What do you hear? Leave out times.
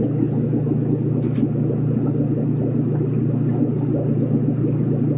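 Steady low rumble with a whirring hum, the ambience of an aquarium heard from inside the tank.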